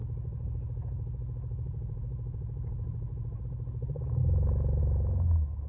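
Off-road vehicle's engine idling with a steady low throb, then revving up louder about four seconds in and easing off briefly near the end as the vehicle starts to move.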